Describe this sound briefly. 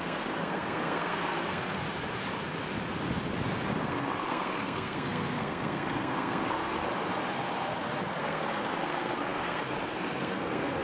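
Freight train of stake flat wagons loaded with steel beams rolling past at close range: a steady rumble and roar of wheels on rail.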